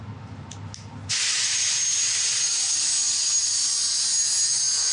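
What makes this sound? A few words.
angle grinder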